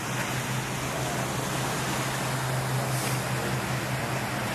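Motor yacht engines running with a steady low hum, over a hiss of water wash and wind.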